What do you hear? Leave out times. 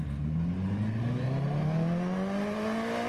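Street-legal sport motorcycle engines idling at a drag-strip start line.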